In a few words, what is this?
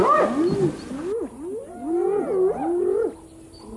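hyena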